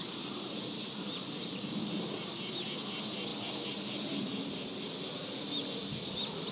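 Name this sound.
airliner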